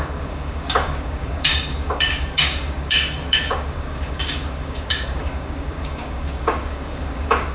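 Eating at a table: a run of sharp clicks and taps of cutlery, plates and mouths, thickest between about a half and four and a half seconds in, over a steady low hum.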